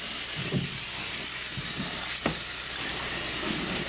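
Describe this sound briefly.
Insulation being blown through a hose into a netted wall cavity.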